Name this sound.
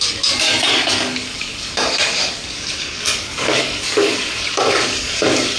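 spoon stirring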